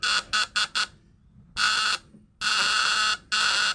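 The vibrating contact breaker (platina) of a homemade battery-powered fish-shocker buzzing in on-off spurts as the supply lead is touched to the coil and taken away: three short bursts, a pause, then longer runs of about a second. The points are set square with the vibrating arm, which keeps them from sticking and the voltage from dropping.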